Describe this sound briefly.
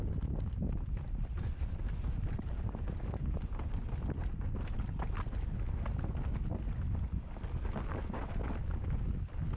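Orbea Rallon full-suspension mountain bike descending rough dirt singletrack: a constant loud rumble of wind and tyres on dirt, dense with rapid rattling knocks from the bike over roots and bumps. Heard from a helmet-mounted camera.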